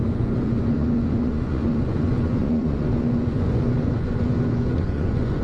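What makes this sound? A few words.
motorcycle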